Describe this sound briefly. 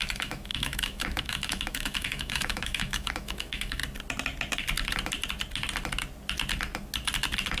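Fast continuous typing on an LZ Physix custom mechanical keyboard with an FR4 plate, lubed Kiwi/Boba switches with UHMWPE stems, and lubed Durock stabilizers: a dense stream of keystrokes with a few brief pauses.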